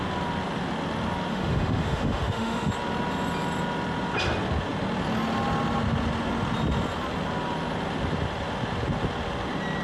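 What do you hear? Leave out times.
John Deere 6130R tractor's diesel engine running steadily while its front loader raises the bucket.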